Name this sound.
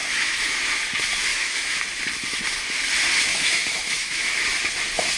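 snowboard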